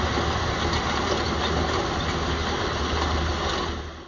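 Large tractor running steadily under load as it works a gravel road with a front-mounted road-maintenance implement, a continuous low engine rumble with gravel noise over it. Fades out near the end.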